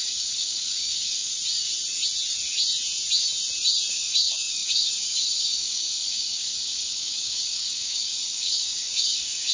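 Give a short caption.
A summer insect chorus.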